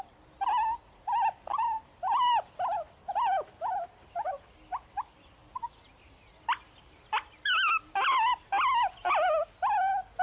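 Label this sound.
flying fox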